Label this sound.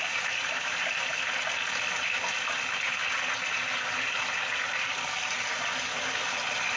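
frying food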